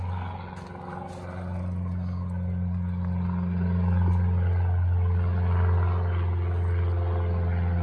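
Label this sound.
engine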